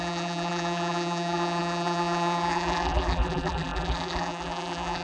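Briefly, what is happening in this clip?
Zeda PK80 two-stroke motorized-bicycle kit engine (80cc/66cc) at full throttle.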